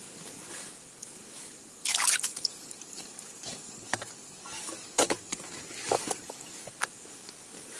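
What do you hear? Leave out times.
Water splashing and dripping in a slushy ice-fishing hole, with a few sharp clicks and two short splashy flurries.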